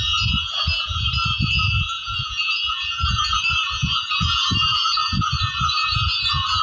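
Small bells on a pair of plough oxen jingling continuously, with irregular low thumps underneath.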